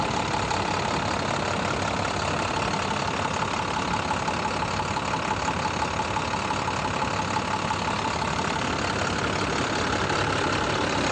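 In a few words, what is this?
bus engine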